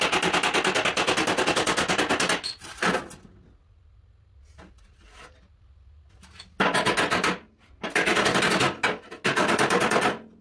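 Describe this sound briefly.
Rapid hand-hammer blows on the steel sheet of a rusty car fender, body hammer against a dolly, straightening out dents.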